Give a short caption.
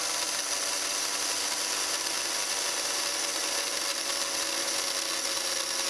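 DX-CD2 disc destruction device running a cycle on a split DVD half: a motor whine over a strong high hiss.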